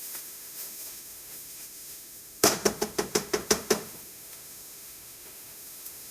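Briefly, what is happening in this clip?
Pasta in ricotta sauce sizzling softly in a skillet on a gas burner as it is stirred and tossed with a wooden spoon.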